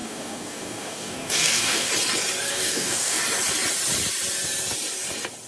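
Cutting torch hissing as it cuts through steel sheet. The hiss starts suddenly and loud about one and a half seconds in, after a fainter hiss, and drops away shortly before the end.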